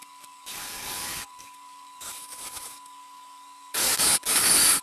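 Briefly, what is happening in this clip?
Turning tool cutting a spinning sapele workpiece on a wood lathe.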